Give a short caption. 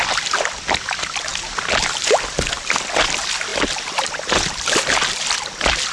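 Fast floodwater rushing and splashing against the bow of an inflatable kayak, a dense run of irregular sharp splashes and slaps over a steady rush of water.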